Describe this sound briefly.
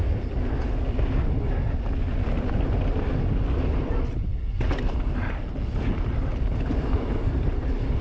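Mountain bike descending a dirt flow trail at speed: wind rushing over the camera's microphone, with tyres rolling on packed dirt and scattered knocks and rattles from the bike over bumps.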